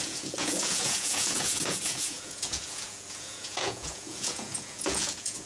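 Horsehair brush swept over a leather briefcase in a few short strokes, with soft knocks as the case is turned and set down on a table.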